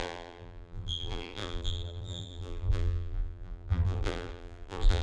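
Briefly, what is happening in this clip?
Squash rally: a squash ball cracking off rackets and the court walls in a string of sharp hits and deep thuds, with court shoes squeaking briefly on the wooden floor.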